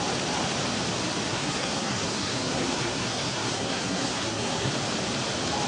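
Small waterfall pouring down a rock face onto stones: a steady rush of falling water.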